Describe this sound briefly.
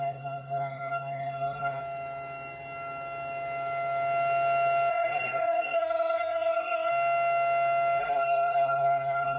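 Federal Signal Thunderbolt 1000B outdoor warning siren sounding a steady alert tone as its horn rotates.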